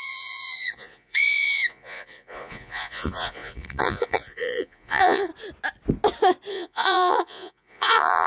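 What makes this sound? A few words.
cries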